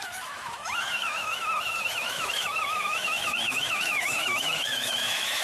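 Scale RC crawler's electric motor and gears whining as it drives through muddy water. The whine comes in about half a second in, and its pitch wavers up and down with the throttle over a wash of splashing.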